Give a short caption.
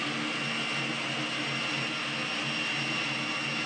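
Electric stand mixer running at speed, whisking sponge-cake batter, with a steady motor whine.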